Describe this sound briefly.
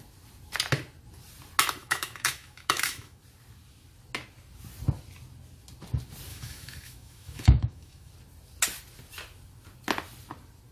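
Bench work on a partly dismantled Keyang ACT-100SN angle grinder: scattered clicks, taps and knocks of small metal parts and tools being handled, with small pieces clinking.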